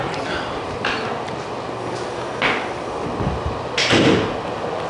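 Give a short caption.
A few separate knocks and bumps, like a door or cupboard being handled, over a steady low room hum.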